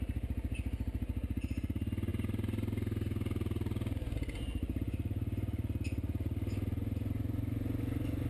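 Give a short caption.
Honda XR650L's single-cylinder four-stroke engine running steadily under way, its note shifting a few times.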